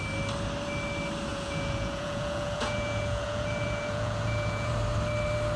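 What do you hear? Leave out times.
A backup alarm beeping steadily and evenly over the drone of a heavy diesel engine, as a crawler crane lifts and swings a long bridge beam.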